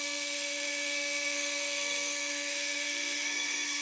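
Small benchtop belt grinder with an 80-grit belt running with a faint, steady whine while a soft-wood knife handle is shaped against the belt.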